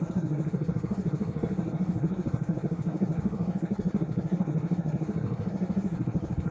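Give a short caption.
British Anzani Iron Horse two-wheeled walking tractor's engine running steadily at a constant speed while the machine stands still, running well.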